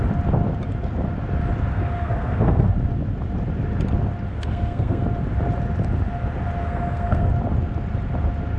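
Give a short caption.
Strong wind buffeting the microphone in a dense low rumble, with a steady high tone held underneath.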